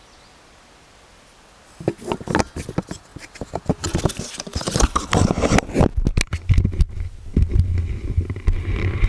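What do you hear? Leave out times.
Knocks and scraping of the camera being handled and mounted.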